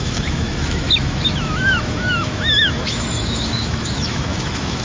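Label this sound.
monkey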